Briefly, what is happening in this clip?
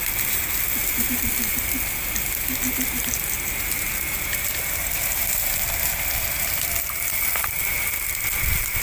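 Food sizzling on a barbecue over a fire: a steady hiss with scattered sharp crackles and pops.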